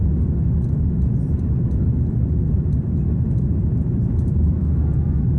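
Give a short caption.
Steady low rumble inside the cabin of an Airbus A340-300 climbing out after takeoff: its four CFM56 engines at climb power and the rush of air past the fuselage.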